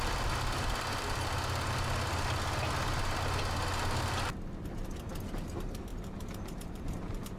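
Vehicle engine idling under heavy wind noise on the microphone. About four and a half seconds in it gives way to the quieter, steadier hum of a ute driving along a dirt road, with a scatter of light ticks.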